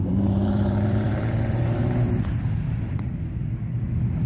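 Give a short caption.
Car engine accelerating hard.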